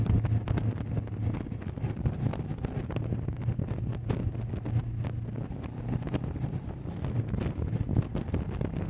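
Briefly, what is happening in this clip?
Kawasaki ER-6n's parallel-twin engine running at a steady cruise, with wind buffeting the microphone.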